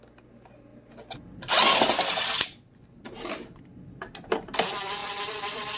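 DeWalt brushless cordless drill backing screws out of a Roomba's underside. It runs in a loud burst of about a second roughly two seconds in, then runs again steadily with a whine from about five seconds on.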